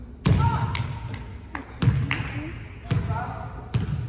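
Basketball striking hard on a hardwood gym floor, four loud thuds at uneven spacing, each ringing out in the echo of the large hall.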